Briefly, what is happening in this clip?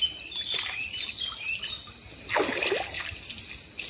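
Steady, high-pitched chorus of insects.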